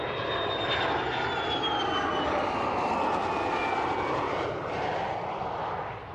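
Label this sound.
jet aircraft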